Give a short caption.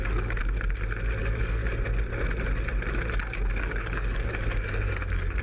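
Go-kart's 150cc engine running, changing in level through the first part.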